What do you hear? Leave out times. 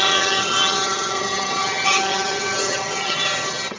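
Table-mounted trim router running at full speed with a steady high whine while a wooden part is fed against its bit, the bit's cutting hiss rising and falling over the motor tone.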